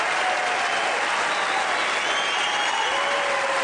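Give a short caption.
Large concert audience applauding.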